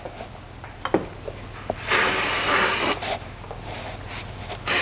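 Aerosol can of brake cleaner sprayed in two hissing bursts of about a second each, onto the top edges of the cylinder bores, with a few light knocks before the first.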